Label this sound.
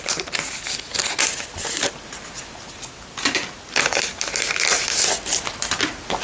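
plastic packaging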